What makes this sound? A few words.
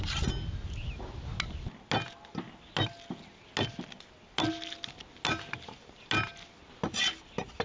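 cleaver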